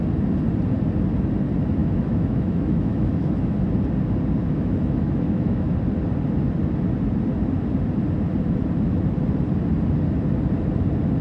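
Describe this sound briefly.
Steady low rumble of an Airbus A320 airliner in flight, heard from inside the cabin: engine and airflow noise.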